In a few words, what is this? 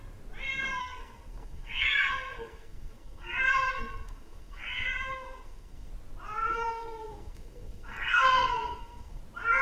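cat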